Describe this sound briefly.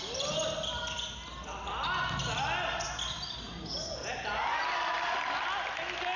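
Basketball bouncing on a hardwood gym floor during play, a string of sharp thuds, mixed with players' and spectators' voices calling out.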